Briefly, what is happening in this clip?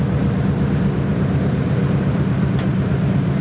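Steady low drone of a rescue vessel's engines and machinery: a deep, even hum with a fast throb that does not change.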